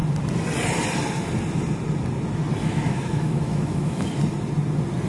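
Steady engine and road noise heard from inside a moving car, with a brief rise in hiss about half a second in.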